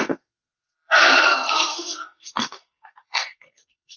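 A person's loud, breathy exhale about a second in, fading over about a second, after a short sharp noise at the start; a few small clicks follow.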